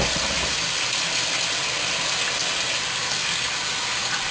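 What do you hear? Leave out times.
Sirloin beef sizzling steadily in a frying pan on the stove.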